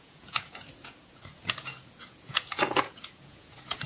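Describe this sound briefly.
Utility knife blade cutting and shaving a block of bar-soap remnants pressed together, with irregular crisp crackles and sharp clicks and short pauses between the cuts.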